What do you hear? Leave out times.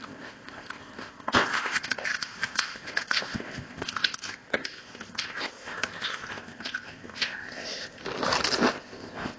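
Close-up eating sounds of fuchka (pani puri): crisp fried puri shells crunching and being chewed with their wet filling.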